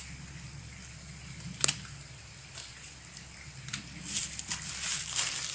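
Footsteps and rustling in dry forest-floor leaf litter while a cord is handled, starting about three and a half seconds in, after a single sharp click about one and a half seconds in.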